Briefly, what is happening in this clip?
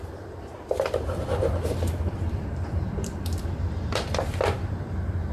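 Handling of a table lamp's white plastic base, legs and power cord during assembly: scattered clicks and taps of plastic parts.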